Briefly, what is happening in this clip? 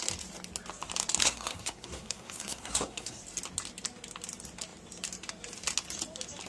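Thin plastic shipping bag crinkling and rustling as it is handled.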